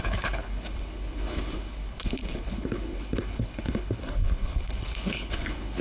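Close-miked handling of a cardboard board book: scattered soft taps and clicks of fingers on the stiff board pages as the book is opened and held up.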